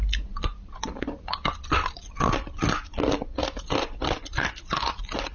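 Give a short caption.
Close-miked mouth sounds of a person biting and chewing crunchy sweets: a quick run of crisp crunches, a sparser patch.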